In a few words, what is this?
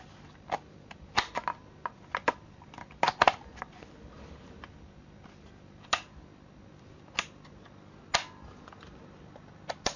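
airsoft rifle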